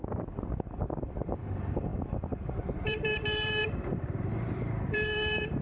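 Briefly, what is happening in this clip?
Motorcycle engine running steadily under way, with wind and road noise.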